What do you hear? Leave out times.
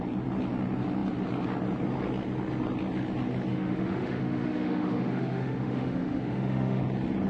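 Steady drone of a formation of military helicopters flying overhead: rotor and turbine engine noise with a low hum of several steady tones.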